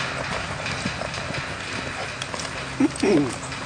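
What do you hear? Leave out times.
A ridden horse's hooves walking on packed arena dirt, giving faint scattered hoofbeats.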